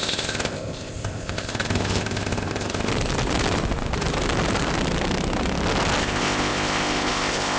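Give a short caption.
Go-kart engine running hard at racing speed, with wind noise on the microphone.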